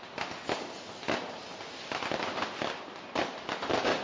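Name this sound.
fireworks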